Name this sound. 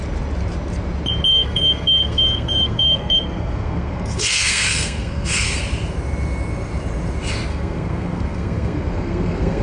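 bus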